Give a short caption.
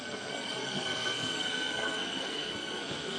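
Siemens Nexas electric train moving along the platform and drawing away.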